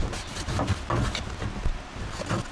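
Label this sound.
hand plane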